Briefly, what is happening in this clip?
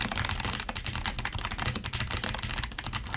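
Typing on a gasket-mounted MelGeek Modern97 mechanical keyboard with Kailh Tactile switches and PBT double-shot keycaps: a quick, continuous run of key clacks with little rattle, broken by a few short pauses.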